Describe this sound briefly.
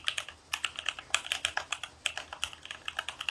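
Typing on a mechanical keyboard with Minterly Seal linear switches lubed with Krytox 205g0, on an FR-4 plate: a fast, steady run of key strokes, broken by a few short pauses.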